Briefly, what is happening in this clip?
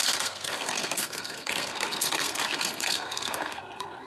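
Steel marbles clicking and rattling along the rails and through the plastic pieces of a GraviTrax marble run, with plastic track pieces being handled.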